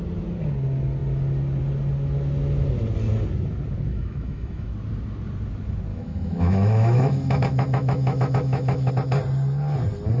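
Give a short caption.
Car engines pulling hard in a roll race, heard from inside a car: the revs climb steeply and drop at each gear change.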